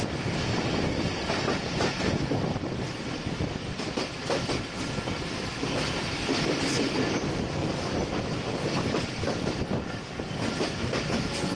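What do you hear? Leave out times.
Passenger express train running at speed, heard from a coach doorway: continuous wheel-and-rail running noise with irregular clacks over the rail joints.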